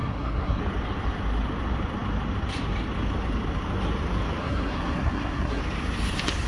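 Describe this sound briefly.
Steady low rumble of street traffic.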